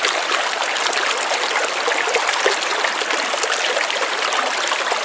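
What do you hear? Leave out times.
Water trickling steadily in a nano reef aquarium, a continuous even splashing hiss with no breaks.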